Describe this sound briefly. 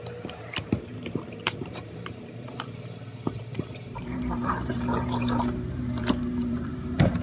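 Hand squishing and kneading glue slime in a glass bowl as borax activator is worked in: wet squelching with many small sticky clicks.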